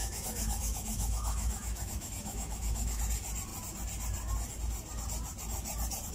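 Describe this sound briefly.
Coloured pencil scratching on paper in rapid back-and-forth shading strokes, filling in a band of colour.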